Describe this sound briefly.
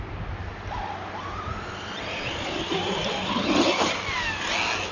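Corally Asuga 6S RC buggy's brushless electric motor whining, its pitch rising and falling as the car speeds up and slows, loudest in three bursts of hard driving, over a steady hiss of wind and sand.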